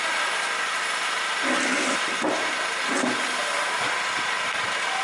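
Steady background hum with a couple of brief distant shouts about one and a half and two and a half seconds in, and a sharp knock between them.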